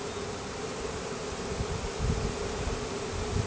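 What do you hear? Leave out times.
A mass of Russian-Carniolan hybrid honey bees buzzing steadily in one continuous hum.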